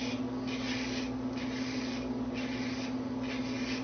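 A single-edge safety razor with a GEM blade scraping through five days of stubble on the neck in about five short, raspy strokes. A steady low hum runs underneath.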